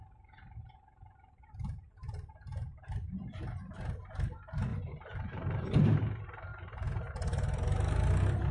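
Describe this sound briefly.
JCB 3DX backhoe loader's diesel engine running and revving up and down under load as the backhoe digs soil, with frequent knocks and clatter from the bucket, arm and stones.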